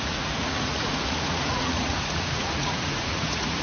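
Water cascading down illuminated water-wall fountains: a steady, even splashing hiss.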